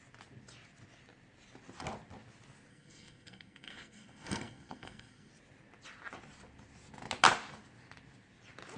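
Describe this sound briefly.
Pages of a ring-bound photobook being turned by hand.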